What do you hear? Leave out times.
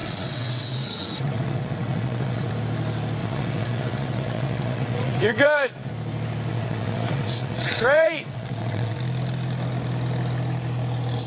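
Off-road trucks' engines running at low revs while crawling over rock, a steady engine hum.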